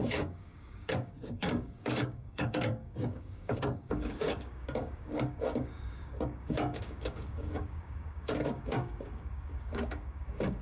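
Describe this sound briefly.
A wrench clicking and clinking against steel hydraulic hose fittings as new hoses are threaded on and tightened. The clicks are sharp and irregular, coming in quick runs.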